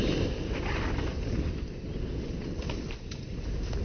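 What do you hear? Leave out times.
Heavy wind buffeting on a helmet-mounted camera microphone as a downhill mountain bike runs fast down a dirt trail, with the bike's rattle over rough ground and a few scattered sharp clicks and knocks.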